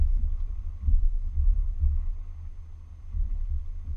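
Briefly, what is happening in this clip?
Wind buffeting the camera's microphone: a low, uneven rumble that swells and drops with the gusts.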